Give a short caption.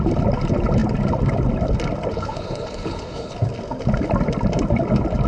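Scuba regulator breathing heard underwater.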